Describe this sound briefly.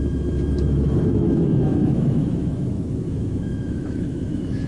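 Steady low vehicle rumble at a roadside traffic stop.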